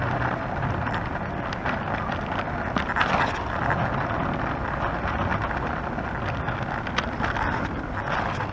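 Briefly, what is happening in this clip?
Oxelo Town 9 EF V2 kick scooter rolling along a paved path: a steady rolling noise from its small hard wheels, with short knocks and rattles here and there as it goes over bumps.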